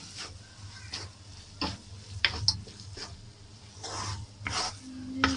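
Wooden spatula scraping and turning crumbly scrambled egg in a kadai, in several irregular strokes over a low steady hum.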